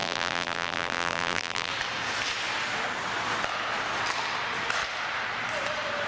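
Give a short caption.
Steady ice-rink noise during a hockey game: an even hiss of skates on the ice and the arena, with a few faint clacks of sticks or puck.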